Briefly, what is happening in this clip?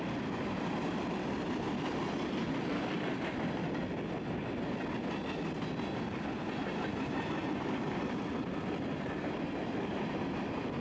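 Hopper cars of a BNSF freight train rolling past at steady speed: a continuous, even rumble of steel wheels on rail.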